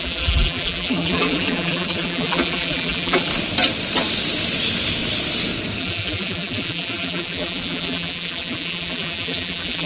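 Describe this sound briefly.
Beef burger patties sizzling steadily on a griddle over a Coleman two-burner propane stove, with a few light clicks scattered through.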